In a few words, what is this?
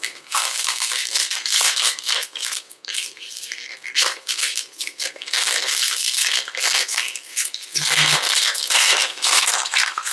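pack wrapper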